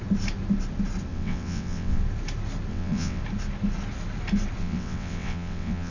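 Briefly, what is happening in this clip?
Marker pen drawing short strokes of a circuit diagram: faint scratchy squeaks, many short ones at irregular intervals.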